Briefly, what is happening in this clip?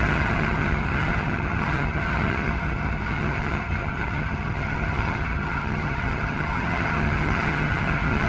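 Wind rushing and buffeting over the microphone of a camera riding on a moving motorbike, a steady noise with a low rumble, mixed with road and engine noise.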